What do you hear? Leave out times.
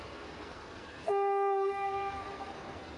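Romanian diesel locomotive bringing a passenger train into the station and slowing to a stop.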